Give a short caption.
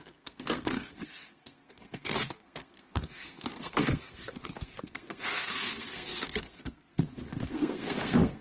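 A taped cardboard shipping case being unpacked: packing tape tearing, cardboard scraping and plastic shrink-wrap crinkling, in irregular rustles, scrapes and light knocks.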